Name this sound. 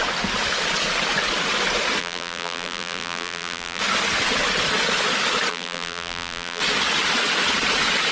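creek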